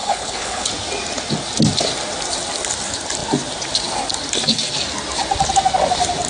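Meerkats calling among themselves: scattered soft chirps and clicks, a louder short falling call about one and a half seconds in, and a quick run of chirps, about ten a second, near the end.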